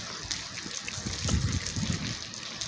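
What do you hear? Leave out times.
Steady rain falling on a wet paved street.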